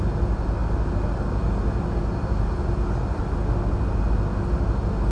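Steady background noise of a hall: a low rumble and hiss with a faint steady hum, no voice.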